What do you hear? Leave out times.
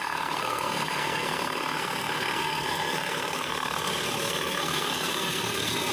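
Woodland Mills TF46 PRO PTO-driven wood chipper chipping cedar branches about 2.5 inches thick. It makes a steady, dense rattling clatter as the flywheel blades cut the wood and throw the chips out the discharge chute, over the hum of the machine running at speed.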